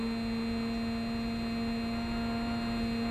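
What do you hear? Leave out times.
Small electric motor and propeller of a HobbyZone Champ RC plane running at a steady buzzing drone, with wind rush, picked up close by the keychain camera mounted on the plane.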